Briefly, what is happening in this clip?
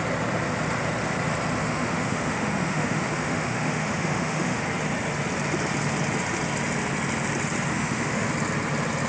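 Heavy diesel engines of a B10M crawler bulldozer and a heavy truck running steadily, loud and continuous, with slight shifts in engine pitch.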